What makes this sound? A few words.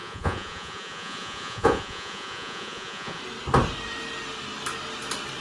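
wood knocks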